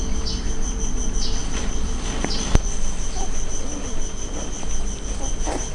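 High-pitched insect chirping: a steady, finely pulsing trill with short louder chirps about once a second, over a low steady rumble.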